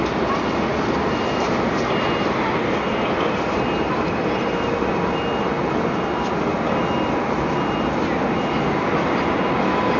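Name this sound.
jet engine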